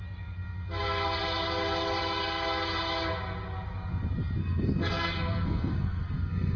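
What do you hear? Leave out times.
Air horn of an approaching Union Pacific freight train's lead EMD diesel locomotive, blowing long multi-note blasts.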